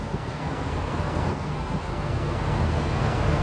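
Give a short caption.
Alstom NS-93 rubber-tyred metro train running, heard from inside the car: a steady rumble with a motor whine that slowly falls in pitch.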